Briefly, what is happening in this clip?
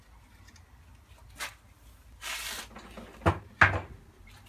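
Kickstarter of a 2002 Kawasaki KX85 two-stroke dirt bike being kicked through from cold: a short hiss.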